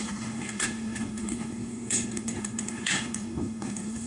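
Small hard plastic toy-drone parts clicking and tapping as they are handled and pressed together: a few sharp clicks, the loudest about three seconds in, with lighter ticks between.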